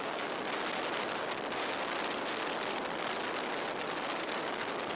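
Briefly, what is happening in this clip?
Steady noise of a motorcycle being ridden at speed: wind rushing over the microphone mixed with engine and road noise.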